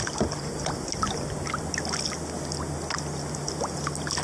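Kayak paddle strokes on calm water: soft dips and drips of water falling off the paddle blades in scattered small splashes, over a faint steady low hum.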